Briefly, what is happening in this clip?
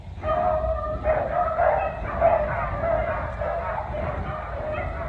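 A pack of beagles baying on a running rabbit's trail. Several faint voices overlap continuously: the hounds are in full chase.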